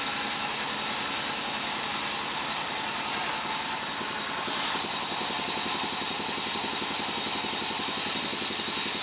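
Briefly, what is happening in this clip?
Large sawmill band saw running steadily with a constant high whine, its blade cutting through a rain tree log as the wood is fed past it.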